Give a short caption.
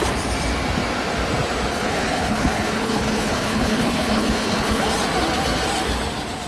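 Radio-controlled scale crawler's electric motor and drivetrain whining in short revs as it climbs over a concrete ledge.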